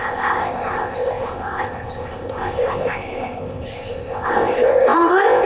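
Speech only: a voice speaking over a microphone and loudspeaker, with chatter behind it, louder near the end.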